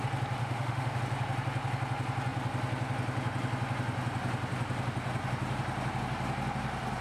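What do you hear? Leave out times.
Harley-Davidson Street Glide's Twin Cam 103 V-twin idling steadily, with an even low pulse and no revving.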